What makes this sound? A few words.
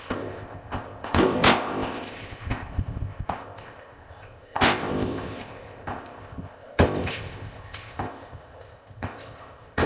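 gunshot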